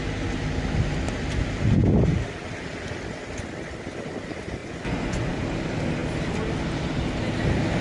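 Outdoor street ambience: a steady low rumble of distant traffic with wind on the microphone, and a brief loud low buffet about one and a half seconds in. Faint voices come in toward the end.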